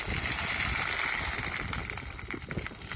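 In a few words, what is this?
gravel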